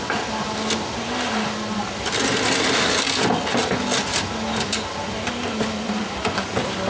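Pine folding Adirondack chair being handled and pressed on: scattered light wooden clicks and knocks, with a louder scraping rustle about two and a half seconds in.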